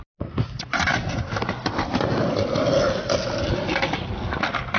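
Skateboard wheels rolling over a concrete sidewalk, with sharp clacks every second or so as they cross the joints between slabs.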